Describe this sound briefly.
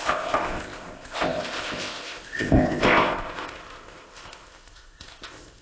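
Laundry being washed by hand in a metal basin: water sloshing and splashing as garments are lifted, wrung and plunged back in, with water dripping into the basin.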